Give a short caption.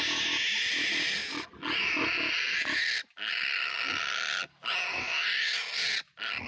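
Day-old piglet squealing loudly in long, repeated screams with short breaks, held down while its needle teeth are clipped.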